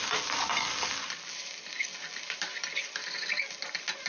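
Metal spatula scraping and tapping against a pan as crumbled, dry-fried scrambled eggs are stir-fried, with a light sizzle underneath; a little softer after about a second.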